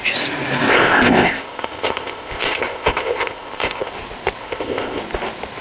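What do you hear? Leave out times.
Camera handling noise.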